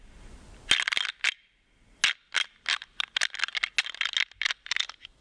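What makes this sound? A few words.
rattling call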